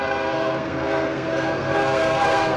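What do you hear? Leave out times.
Ferromex diesel freight locomotive's air horn sounding a long steady chord as the locomotive approaches and passes, over the rumble of its engine and wheels.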